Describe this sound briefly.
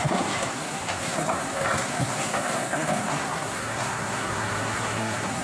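Demolition excavator's diesel engine running under a steady hiss of water spray.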